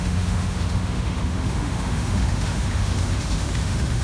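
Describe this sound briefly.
Water sprinklers spraying, the water pattering steadily on the ground, over a steady low rumble.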